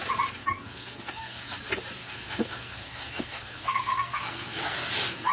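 Terry-cloth towel rubbed back and forth over a bare wood slab, a steady scratchy hiss with light knocks, and a few short high-pitched chirps scattered through it.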